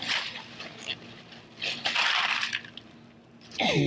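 Ice cubes clattering out of a plastic bag into a bucket of water, in a few short rattling bursts. Near the end comes a short, louder sound whose pitch slides downward.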